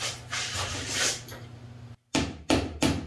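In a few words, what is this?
hammer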